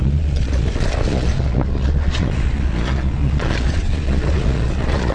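Wind rushing over the microphone as a mountain bike descends a dirt singletrack at speed, with scattered clicks and rattles from the bike over the rough trail.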